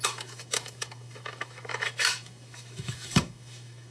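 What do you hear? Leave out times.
Clear acrylic stamp block and plastic ink pad handled on a craft desk while a stamp is inked on a Real Red pad: a handful of sharp clicks and taps.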